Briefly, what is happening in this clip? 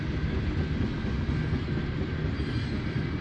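Tank cars of a mixed freight train rolling past, a steady heavy rumble of steel wheels on rail.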